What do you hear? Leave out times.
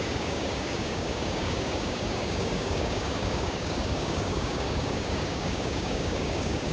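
Devil's Throat at Iguazu Falls, a massive waterfall with water plunging into its gorge in a loud, steady, unbroken rush.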